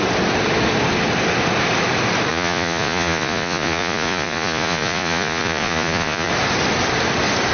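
Steady rain falling during a thunderstorm, an even hiss throughout. There is a short knock near the end.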